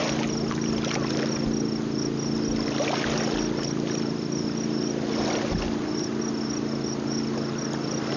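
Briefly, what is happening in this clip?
A distant motorboat engine runs at a steady pitch.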